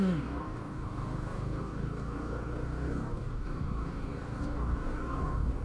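Sport motorcycle engine running steadily while riding, over a continuous low wind rumble, growing gradually a little louder.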